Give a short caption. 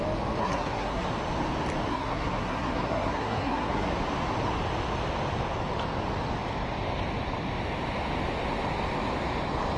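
Steady roar of a rushing glacial meltwater river in white water.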